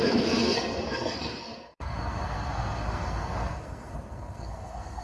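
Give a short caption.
Freight train of coal hopper cars rolling past close by, its wheel and rail noise fading off.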